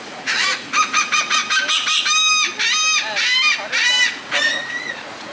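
Gulls calling: a quick, loud series of repeated harsh cries, then a few single calls near the end.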